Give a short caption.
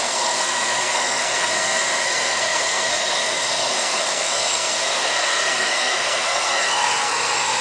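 Handheld hair dryer running steadily, a rushing blast of air over a motor whine, blowing wet acrylic paint across a canvas in a Dutch pour.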